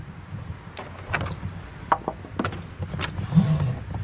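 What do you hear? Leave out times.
Scattered clicks and knocks of a hand handling a car's rubber weatherstrip and interior trim, over a low steady rumble.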